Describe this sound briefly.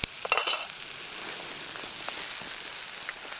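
Salami slices and cherry tomatoes sizzling steadily in a small camping frying pan, stirred with a wooden spatula that scrapes and taps against the pan now and then.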